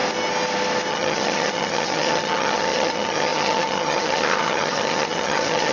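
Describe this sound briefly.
Fiber laser marking machine deep-engraving a copper plate: a steady hiss of the beam working the metal, with two steady tones running underneath.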